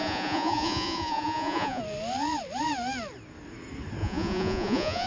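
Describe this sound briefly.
FPV racing quadcopter's brushless motors and propellers whining under throttle, with air rushing past.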